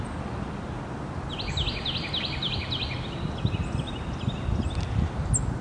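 A small songbird calling: a quick run of about eight sharp, down-slurred notes starting about one and a half seconds in, trailing off fainter, with one short high chip near the end. A steady low outdoor rumble runs underneath.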